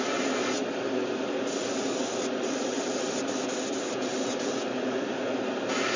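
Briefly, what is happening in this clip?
Airbrush spraying paint in a run of short hissing bursts of uneven length with brief pauses between them, over a steady low hum.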